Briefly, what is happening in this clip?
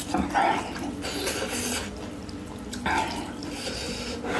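A person slurping noodle soup loudly from a bowl.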